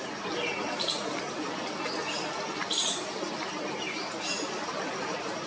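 Short, high bird calls, about five of them scattered over a few seconds, the loudest about two and a half seconds in, over a steady outdoor background hiss.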